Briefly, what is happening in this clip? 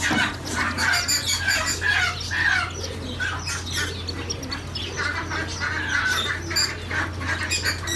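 A room of caged birds calling and chirping, with many short clicks and flutters, over a steady low hum.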